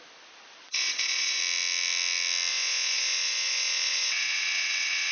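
Induction coil of a late-1800s Gaiffe-type portable electrotherapy machine (pocket battery) buzzing as its spring interrupter vibrates against the contact screw. The coil is switched on with a light click and the steady buzz starts suddenly about a second in; its tone shifts slightly a little over four seconds in. The buzz is the sign that the restored machine is working, turning the battery's low-voltage DC into a high-voltage pulsed current.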